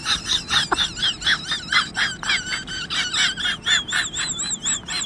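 Golden retriever making a fast run of high-pitched, wavering squeaky whines, about five a second.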